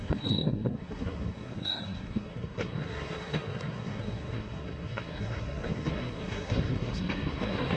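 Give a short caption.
Freight train cars rolling past, wheels clicking over the rail joints.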